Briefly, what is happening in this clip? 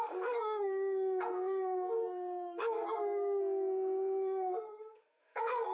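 Two basset hounds howling, one long drawn-out howl after another, each sliding down in pitch and holding, with short breaks between them. They howl along with a city warning siren being tested.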